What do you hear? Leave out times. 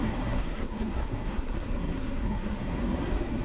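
Nissan Diesel U31RCN city bus heard from inside the passenger cabin while under way: the diesel engine and drivetrain run with a heavy low rumble.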